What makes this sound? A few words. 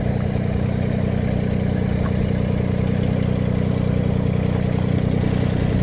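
excavator engine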